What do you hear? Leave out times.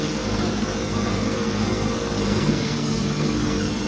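Stationary belt sander running steadily while an OSB panel is held against the moving belt: a constant motor hum under a continuous sanding hiss.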